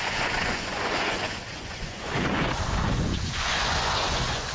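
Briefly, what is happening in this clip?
Wind buffeting a GoPro's microphone while skiing downhill, mixed with the hiss and scrape of skis on packed snow.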